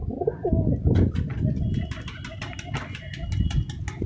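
Andhra high-flyer pigeons cooing in a loft cage, the coos strongest in the first second and a half, followed by a run of light clicks and taps.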